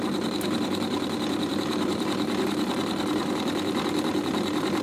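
Myford ML7 lathe running with a milling cutter in the chuck, taking a light 10 thou milling cut across a clamped workpiece as the cross-slide is wound in. It makes a steady machine whir with a thin, high, steady tone over it.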